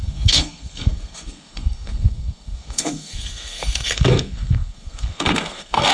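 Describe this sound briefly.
Irregular knocks, clicks and scraping rustles of hands-on work.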